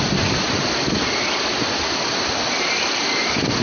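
Insects trilling in one steady high tone over a steady outdoor hiss, with a few faint short chirps. Low irregular rumbles come and go, stronger near the end.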